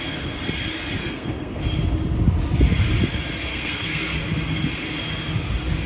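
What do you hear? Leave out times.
Sydney Trains double-deck electric train passing, with a steady rumble and a high squeal from its wheels on the rails.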